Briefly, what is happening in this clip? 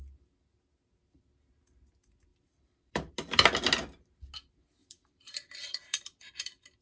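Steel rifle parts being handled on a wooden workbench during disassembly of a Carcano M91.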